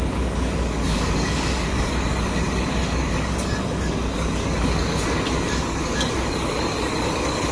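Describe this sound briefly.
Truck engine running at working speed to drive the hydraulic pump of a Palfinger PK 18002 EH loader crane as the boom unfolds and lifts.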